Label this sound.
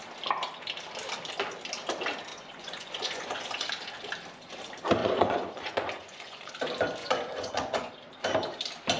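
draining water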